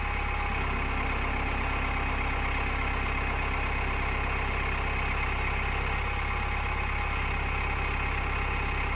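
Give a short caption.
Tractor engine running steadily to drive a hydraulic post hole auger boring into dry soil.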